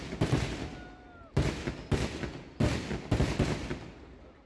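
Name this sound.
fireworks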